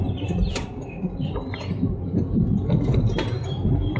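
A bicycle being ridden, ticking and rattling in irregular small clicks over a low rumble.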